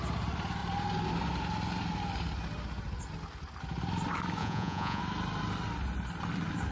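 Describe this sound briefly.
Motorcycle engine of a motorcycle-based three-wheeled cargo trolley running at low speed as the trolley pulls forward. The engine note dips briefly a few times.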